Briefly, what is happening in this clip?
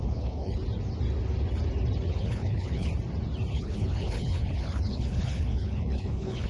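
Outdoor ambience: a steady low rumble with faint bird chirps and a few light clicks.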